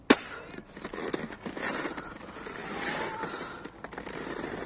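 Handling noise from a hand-held camera: one sharp knock about half a second in, then faint rustling and scraping.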